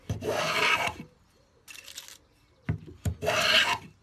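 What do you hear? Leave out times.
Record 0311 shoulder plane with a freshly sharpened iron taking shavings along a rebate in a wooden board. It makes repeated short cutting strokes.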